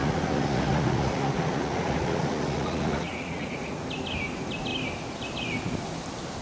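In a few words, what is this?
tram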